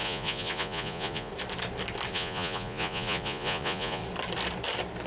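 Paper mailing envelope being torn open and its contents handled: a dense run of small paper crackles and tears, with a louder crackle near the end. A steady low electrical hum lies underneath.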